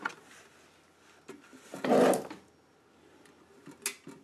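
Handling noise at a homemade battery load tester: a few sharp clicks and knocks as hands work at its cable plugs, with one louder rustle lasting about half a second about two seconds in.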